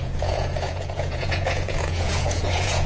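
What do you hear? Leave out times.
Scissors cutting a sheet of paper along a curve: irregular short snips and paper rustling, with a steady low hum underneath.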